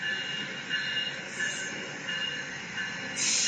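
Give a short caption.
Train rolling on the rails and growing louder as it comes closer, with a high, pulsing wheel squeal.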